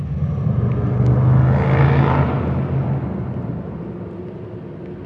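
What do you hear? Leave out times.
Diesel freight train running off toward the junction, a steady low engine drone.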